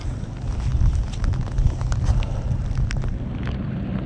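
Wind rumbling and buffeting on a camera microphone in wet weather, with scattered light ticks and handling rustle while a fish is played on a feeder rod and spinning reel.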